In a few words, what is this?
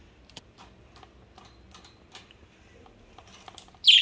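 budgerigar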